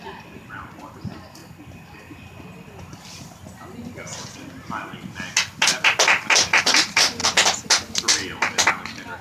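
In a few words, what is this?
clapping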